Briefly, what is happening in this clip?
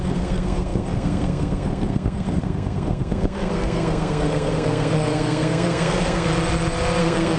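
DJI Phantom quadcopter's motors and propellers buzzing in flight, heard from the camera on board; the pitch of the buzz shifts up and down several times as the motors change speed.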